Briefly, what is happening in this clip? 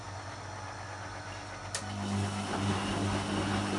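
Beko BKY 2317 B front-loading washing machine running its short 30-degree programme. A steady low hum plays.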